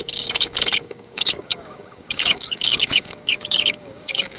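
Craft knife cutting through cardboard in repeated short scratchy strokes, in clusters with brief pauses between them.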